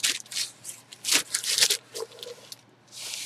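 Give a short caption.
Clear plastic wrapping rustling and crinkling in several bursts as a baseball bat is pulled from its cardboard shipping tube and handled.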